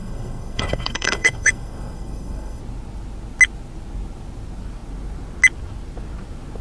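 Low steady hum of a car rolling slowly, heard from inside the car. About a second in there is a brief rattle of clicks. After it come short, sharp high beeps, two close together and then single beeps about every two seconds.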